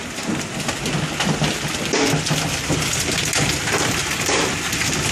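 Hail and heavy rain falling, a steady hiss broken by many sharp ticks and knocks of hailstones striking hard surfaces, with one louder knock about one and a half seconds in.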